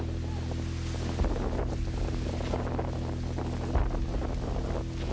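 Wind buffeting the microphone over a steady low mechanical hum, with low bumps about one and three and a half seconds in.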